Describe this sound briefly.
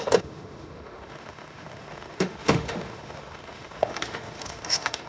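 A metal steamer basket of Dungeness crab pieces being handled in its pot: its handle and rim clink and crab shells knock.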